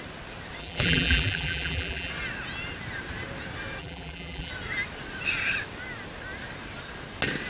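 Aerial fireworks shells bursting. A loud boom about a second in rolls and echoes away, and a second, fainter bang comes near the end.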